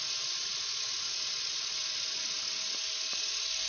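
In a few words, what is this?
toy motor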